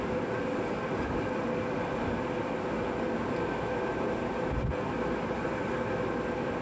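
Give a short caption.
Steady mechanical hum with a few constant tones from a machine running in the room.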